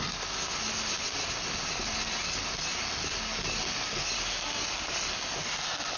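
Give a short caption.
Choux pastry dough sizzling in a saucepan over heat as it is pressed and turned with a silicone spatula, the stage where the paste is cooked and dried out after the flour goes in. A steady hiss with light scraping and a few soft clicks of the spatula.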